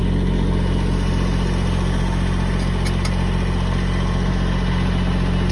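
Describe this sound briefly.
John Deere dozer's diesel engine running steadily, heard close at the open engine compartment as a low, even hum.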